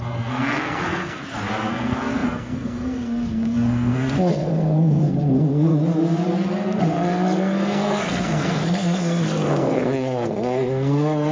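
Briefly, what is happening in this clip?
Rally cars driven flat out, engines revving hard in repeated rising sweeps that drop back at each gear change and as they brake for corners.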